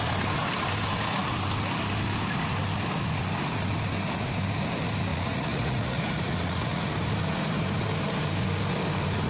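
Kubota Harvest King combine harvester running steadily while it cuts rice paddy: a constant low engine hum under a dense, even mechanical din.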